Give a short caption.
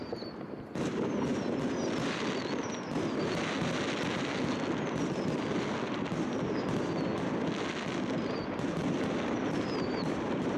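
A dense, continuous barrage of fireworks: many bursts crackling and banging on top of one another.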